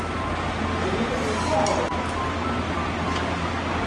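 Steady low hum with indistinct background voices in the shop. A few faint clicks, about two seconds in and again near the end, come from chopsticks against the noodle bowl as the rice noodles are stirred and lifted.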